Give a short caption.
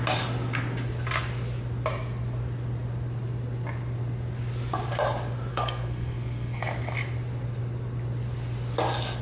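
Metal spoon scooping food from a stainless steel mixing bowl and packing it into a metal mini muffin pan: short, irregular scrapes and clinks of metal on metal, over a steady low hum.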